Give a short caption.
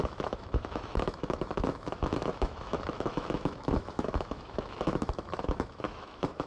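Star mine fireworks barrage.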